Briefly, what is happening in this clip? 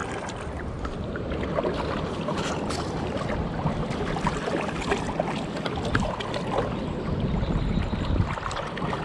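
Steady rush of river current flowing around a wading angler.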